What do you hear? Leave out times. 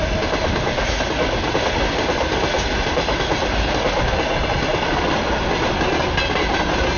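Freight train wagons (covered hoppers, tank cars and boxcars) rolling past close by: a loud, steady rumble with the wheels clattering over the rail joints.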